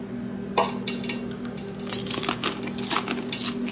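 Biting into and chewing a piece of cornmeal-breaded fried okra: an irregular run of crunchy crackles starting about a second in, over a steady low hum.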